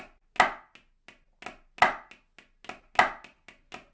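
Drumsticks on a practice pad playing even hand-to-hand 16th notes, with a louder flam accent coming round about every second and a quarter. This is the fla-fla rudiment played slowly.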